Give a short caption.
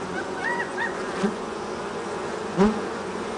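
A mass of honey bees on open hive frames humming steadily.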